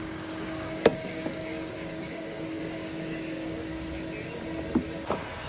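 A few sharp plastic knocks and clicks as car engine-bay trim (the cowl panel and the plastic engine cover) is handled, the loudest about a second in and two more near the end. A steady hum runs underneath.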